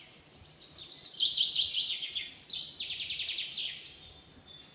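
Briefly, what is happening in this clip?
Bird chirping in a few short bursts of rapid trills.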